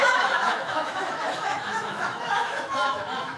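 Audience laughing at a stand-up punchline, the laughter loudest at first and gradually dying down.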